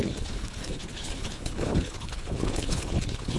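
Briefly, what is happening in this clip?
Mountain bike ridden over packed snow.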